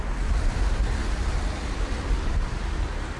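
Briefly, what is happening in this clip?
Urban street traffic.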